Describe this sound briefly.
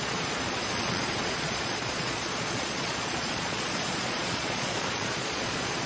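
DeWalt angle grinder with a diamond turbo blade cutting a slot across a crack in a concrete floor, with a vacuum hose on its guard pulling away the dust.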